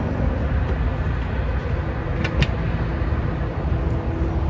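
Steady low rumble of a motor vehicle engine running, with a faint hum, and two short clicks about halfway through.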